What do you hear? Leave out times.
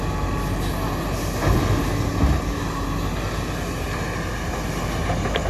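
JCB 3DX backhoe loader's diesel engine running steadily under load as the backhoe digs and swings soil, with faint hydraulic whine.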